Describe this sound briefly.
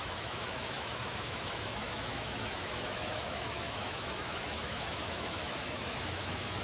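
Steady outdoor background hiss with a low hum beneath it, without distinct events.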